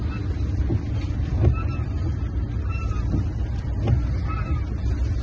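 Inside a slowly driving vehicle: steady engine and road rumble, with the windshield wipers sweeping the glass and giving a short squeak about once a second.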